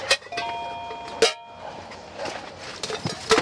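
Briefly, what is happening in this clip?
Sharp clicks and knocks of camping kitchen gear and a small glass jar being handled and set down.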